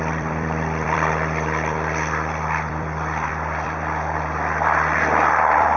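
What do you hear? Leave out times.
A single-engine Cessna's piston engine and propeller at takeoff power during the takeoff roll: a steady drone.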